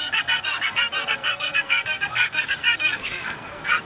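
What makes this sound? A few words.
child laughter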